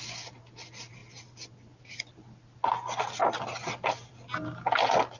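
Paper pages and tags of a handmade journal being handled and turned: soft rustling and scraping, faint at first, then louder from about three seconds in.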